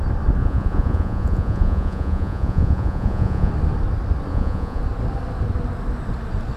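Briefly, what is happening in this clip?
Classic Scania-Vabis diesel trucks driving past, their engines running steadily.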